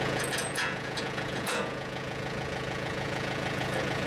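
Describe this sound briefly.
Tractor engine idling steadily.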